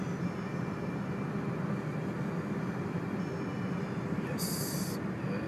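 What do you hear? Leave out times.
Steady low drone of engine and tyre noise inside a car cruising on a highway.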